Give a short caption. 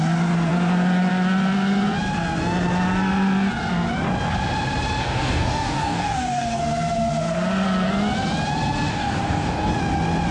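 Engines of touring-class autocross race cars running hard during a race, several engine notes rising and falling in pitch as they rev and lift off.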